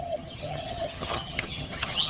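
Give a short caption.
Birds calling.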